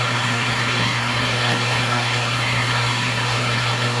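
Lathe motor running steadily with a low hum as a paper towel is pressed against the spinning acrylic pen blank to buff off the plastic polish.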